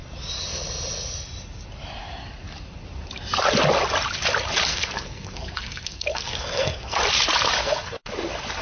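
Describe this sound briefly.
Water splashing and trickling in irregular bursts.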